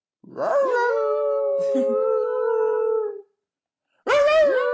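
Small dog howling: two long howls, each sweeping up and then held at a steady pitch, the first lasting about three seconds and the second starting near the end.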